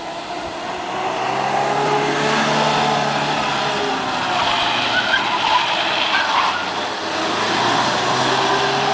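Rally car engine revving hard as the car drives past close by, its note rising and falling as it accelerates and slows through the stage.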